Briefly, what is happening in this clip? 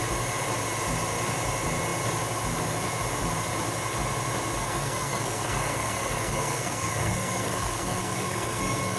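KitchenAid Ultra Power stand mixer running steadily, its motor giving an even hum with a steady whine, as it beats a thin cake batter while nut flour is added.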